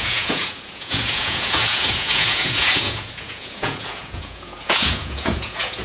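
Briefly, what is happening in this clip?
Rummaging in a refrigerator: long stretches of rustling, with sharp knocks and thuds as items are handled and onions are set down on a wooden counter.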